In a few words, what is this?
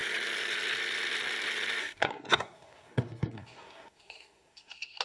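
coffee grinder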